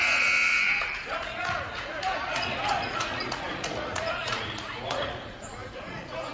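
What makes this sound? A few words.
buzzer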